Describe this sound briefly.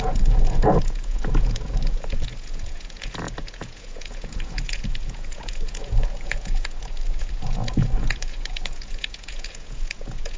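Muffled underwater sound through an action camera's waterproof housing: water swishing and bubbling with irregular low rumbles and small knocks as the diver moves in the water.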